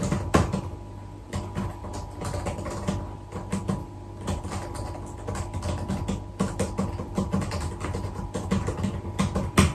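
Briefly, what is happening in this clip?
Typing on a laptop keyboard: a quick, irregular run of key clicks with short pauses, over a faint steady hum.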